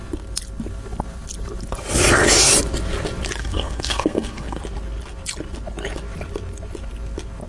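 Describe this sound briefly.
Close-miked eating of white dragon fruit.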